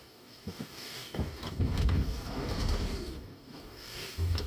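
Bifold closet doors being pulled open: a few clicks and knocks from the doors and their track, with a louder stretch of low rumbling movement in the middle and another knock near the end.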